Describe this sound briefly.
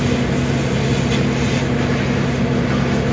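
Fire engine's engine and pump running steadily as a low, even drone, with the hiss of a fire hose spraying water and a few scattered clicks.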